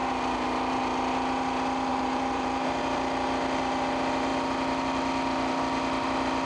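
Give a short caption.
VW T2 bus's 1600 air-cooled flat-four engine running just after being started, having stood for seven years. It runs steadily.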